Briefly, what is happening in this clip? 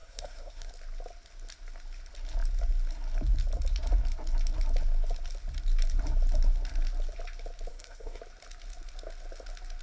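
Underwater sound picked up by a submerged camera: low rumbling water movement with crackling bubbles.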